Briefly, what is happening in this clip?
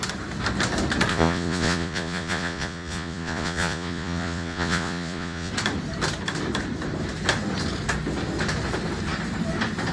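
Windmill's gearing running in the wind: a steady rumble with a dense, irregular clatter of wooden and iron gear teeth meshing.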